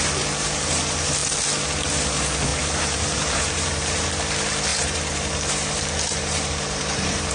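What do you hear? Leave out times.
Aquarium air stone bubbling over a steady hum from the tank's equipment.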